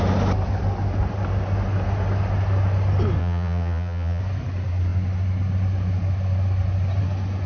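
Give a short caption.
Komatsu D53P crawler bulldozer's diesel engine running steadily with a deep hum.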